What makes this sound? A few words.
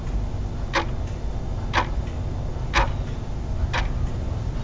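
wall clock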